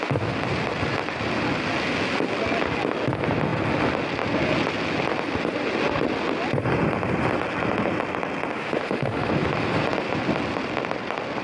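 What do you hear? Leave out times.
Aerial fireworks display: a continuous stream of shell bursts and dense crackling, with many sharp bangs throughout and no let-up.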